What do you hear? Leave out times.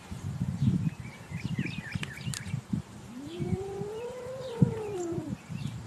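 A kitten giving drawn-out warning yowls at a goat, the defensive call of a cornered cat.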